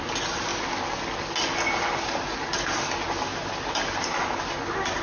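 Spatula stirring vermicelli in a stainless steel pot of simmering sugar syrup: a steady bubbling hiss with about four short clinks or scrapes of the spatula against the pot.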